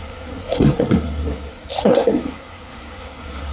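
A kitchen knife knocking on a cutting board as a vegetable is cut: a few light clicks, then a sharp knock about half a second in with several quicker ones after it, and another sharp knock about two seconds in.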